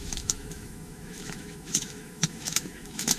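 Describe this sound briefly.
Footsteps crunching and crackling over the rocky forest floor: irregular sharp crackles and snaps, with a low rumble on the microphone at times.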